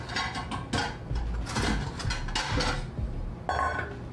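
Kitchen clatter: cookware and utensils being handled, a run of knocks and clicks ending in a sharp metallic clink about three and a half seconds in.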